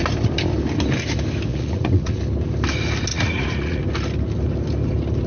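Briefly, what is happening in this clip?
Steady low hum inside a car, with scattered small clicks, crinkles and scrapes from a plastic fast-food drink cup and paper food packaging being handled.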